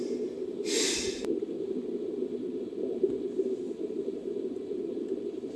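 Made-up dugong call assembled from manatee and Desmostylus recordings: a steady, rough low drone with two short breathy hisses, one at the start and one about half a second in; the drone cuts off suddenly at the end.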